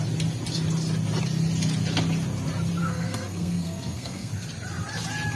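Chickens clucking, with a rooster's drawn-out crow starting about five seconds in, over a steady low hum. A kitchen knife taps a few times on a plastic cutting board while slicing raw pork.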